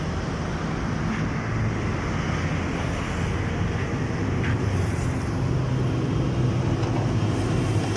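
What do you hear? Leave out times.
Hyundai Santro engine idling steadily with the bonnet open.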